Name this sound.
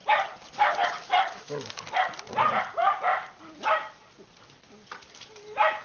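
dog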